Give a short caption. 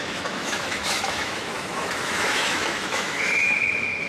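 Live ice hockey game sound in an echoing rink: a steady wash of skates on ice and play, sharp knocks of sticks and puck, and indistinct shouting and chatter from players and spectators.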